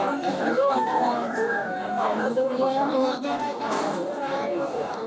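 Women's voices talking at once, in chatter.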